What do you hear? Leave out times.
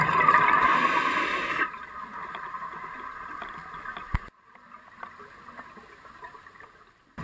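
Scuba diver's open-circuit regulator breathing recorded underwater.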